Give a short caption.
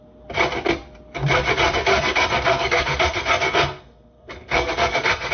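Pumpkin skin being rasped off on a stainless-steel box grater.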